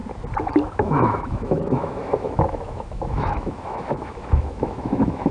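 Scattered knocks, taps and rustling of gear being handled against a plastic fishing kayak's hull, as things are moved about among the tackle.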